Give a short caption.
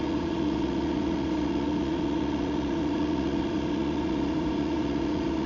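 Power drill running at a steady speed with a constant whine, as a Rescue Bit drills out a cobalt drill bit broken off in a grade 8 bolt.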